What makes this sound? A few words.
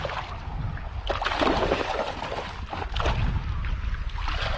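fish splashing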